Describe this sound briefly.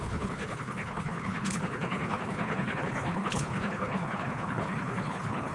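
Distant exhaust of an LMS Jubilee Class three-cylinder steam locomotive working hard up a gradient, a steady rough chuffing. Wind buffets the microphone, with a few sharp clicks.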